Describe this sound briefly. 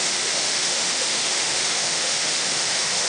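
Steady rushing and splashing of water in a koi pond, with a faint steady hum underneath.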